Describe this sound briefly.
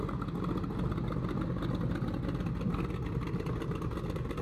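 T-bucket hot rod's open, exposed engine running loudly as the car drives slowly past, with a rapid, even pulse from the exhaust.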